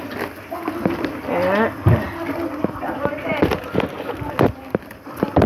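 Three sharp knocks or clicks, the second and third about a second apart near the end, with a voice murmuring briefly before them.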